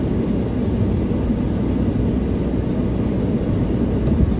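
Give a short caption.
Steady low drone of a car driving at highway speed, heard inside the cabin: engine and tyre road noise at an even level.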